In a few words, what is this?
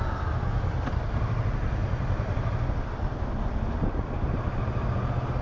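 motorcycle engine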